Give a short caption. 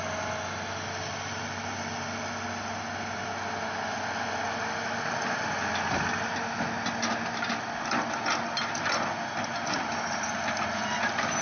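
Heavy diesel machinery at work: a Hitachi crawler excavator and a tipper dump truck running with a steady engine drone.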